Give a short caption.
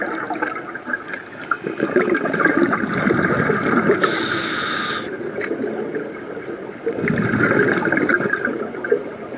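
Scuba diver breathing through a regulator underwater: a short hiss on each inhale.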